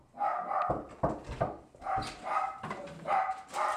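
A dog barking repeatedly, in short barks about every half second.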